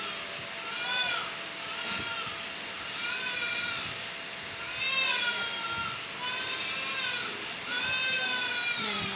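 Newborn baby crying: a string of about seven short wails, each rising and falling in pitch, coming roughly once a second.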